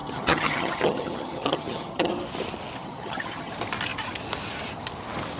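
Water splashing as hooked fish thrash at the surface and are brought to the landing net, with several sharp splashes in the first couple of seconds.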